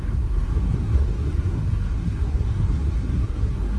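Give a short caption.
Road and engine noise inside a moving Hyundai's cabin, steady and mostly low in pitch.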